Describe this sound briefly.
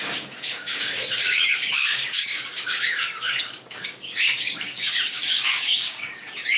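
Sun conure squawking: repeated harsh, high-pitched calls.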